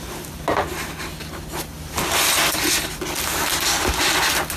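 A rolled diamond-painting canvas being unrolled by hand on a table: a single click about a second in, then rustling of the canvas and its covering sheet that builds from about two seconds in and is loudest near the end.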